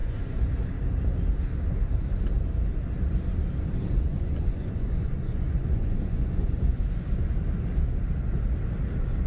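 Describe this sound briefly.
Steady road and engine noise inside a moving car's cabin: a continuous deep rumble of tyres on pavement.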